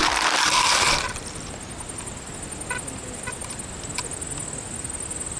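Fixed-wing FPV plane crashing into long grass: a rough scraping rush for about a second, then it stops. Faint ticks follow, and crickets chirp steadily high up.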